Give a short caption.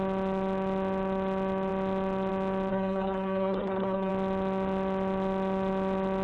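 Small electric motor and propeller of an FPV flying wing running at steady cruise throttle.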